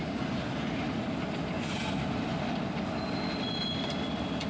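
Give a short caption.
Double-stack intermodal freight train rolling past with a steady rumble of wheels on rail. A few short, high squeals come from the wheels.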